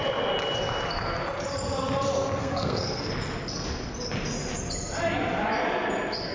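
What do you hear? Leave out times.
Live sound of a basketball game in a large gym: a basketball bouncing and hitting the hardwood court again and again, with players' voices shouting and calling out in the hall.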